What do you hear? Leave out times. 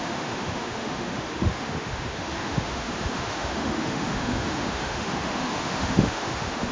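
Ocean surf breaking and washing up the sand as a steady rush, with a few short thumps now and then and faint distant voices.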